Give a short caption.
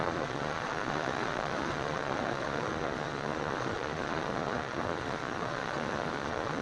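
Seawind seaplane's motor and propeller running steadily in flight, under a constant rush of wind over the aircraft-mounted camera.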